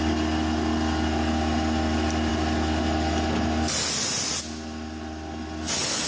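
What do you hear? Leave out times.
Langmuir Systems MR-1 CNC mill running steadily, its spindle and carbide end mill cutting 8670 carbon alloy steel under coolant, with several held tones.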